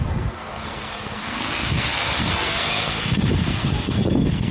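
Align T-Rex 600N radio-controlled helicopter with a two-stroke nitro glow engine and spinning rotors, growing louder as it descends close overhead, with a faint sliding engine tone. Low gusty buffeting comes in over the last second or two.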